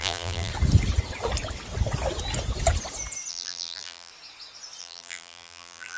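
Small waves lapping against a rocky lakeshore with gusts of wind, cutting off about three seconds in. Faint birdsong follows: a series of quick falling chirps, then a buzzy trill near the end.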